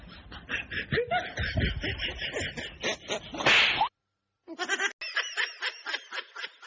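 Rapid, high-pitched snickering laughter in quick even pulses, cut by one loud slap about three seconds in; after a brief silence the snickering starts again.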